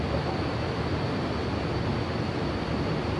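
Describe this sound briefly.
River water rushing over rocks in fast-flowing rapids.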